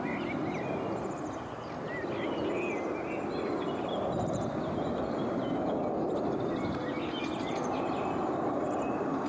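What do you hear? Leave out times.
Boeing C-17 Globemaster III's four turbofan engines on landing approach: a low rushing jet noise that grows steadily louder as the aircraft comes closer. Small birds chirp throughout.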